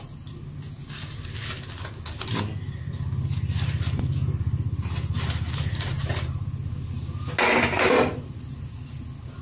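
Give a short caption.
Metal tongs clinking against a wire grill rack and rustling foil-wrapped food as the packets are turned over a gas burner.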